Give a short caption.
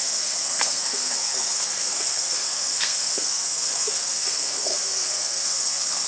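Steady high-pitched drone of an outdoor insect chorus, with a few faint chirps and scattered sharp clicks.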